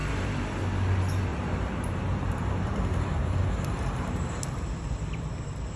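Steady low hum and rumble of background noise, like distant traffic, with a few faint clicks.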